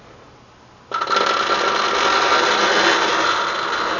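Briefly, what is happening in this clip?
Large plastic diffuser sheets of an LED TV backlight sliding and rubbing as they are lifted out.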